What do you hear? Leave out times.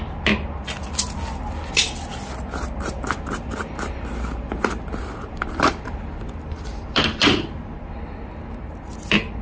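Plastic jars of Orbeez water beads being handled and set down on a metal tray: sharp taps and clicks at irregular intervals.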